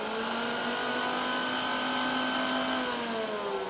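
Preethi Zodiac mixer grinder's food-processor motor running at speed with the slicing disc fitted while cucumber is pushed down the feed tube: a loud, steady whine with several tones. About three seconds in, its pitch starts to fall as the motor slows.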